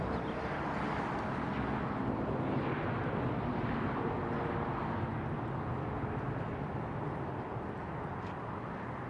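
Jet airliner passing, its engines making a loud, steady rush of noise with a few faint tones that glide slightly down in pitch.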